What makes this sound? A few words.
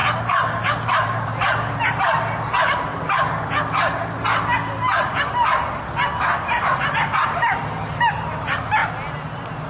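dog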